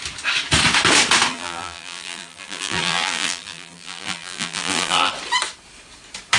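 Knocks and scuffs from a wooden chair being moved and handled on a carpeted floor, in several clusters, the loudest about a second in, with a few short squeaks.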